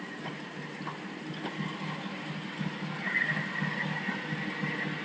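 Hand-pushed miniature-railway turntable turning with a ride-on locomotive on it: a steady rumbling clatter of the deck rolling round the pit, with a thin high whine joining about halfway through.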